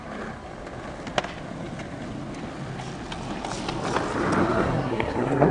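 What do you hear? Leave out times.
Mountain-bike tyres rolling over hard pavement, with a few sharp knocks and people's voices in the background.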